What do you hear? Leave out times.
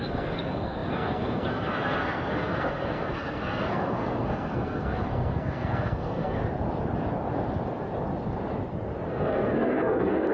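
Mitsubishi F-2 fighter's single F110 turbofan on a touch-and-go. A high engine whine slowly falls in pitch over a steady jet roar as the aircraft passes low along the runway.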